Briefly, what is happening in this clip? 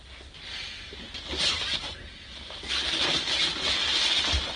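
Rustling of a fabric stuff sack and the handling of hiking shoes as they are pulled out of it, in irregular swishes with a few soft knocks.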